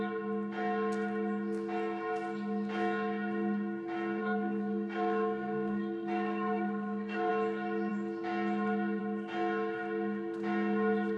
I recorded this sound at 12 o'clock on the dot in front of a church in a smaller part of town.